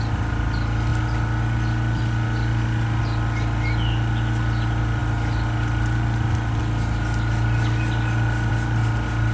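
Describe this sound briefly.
A small engine running at a constant speed, an unchanging steady hum, with a few faint bird chirps over it.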